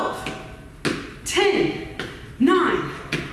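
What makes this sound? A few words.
breathing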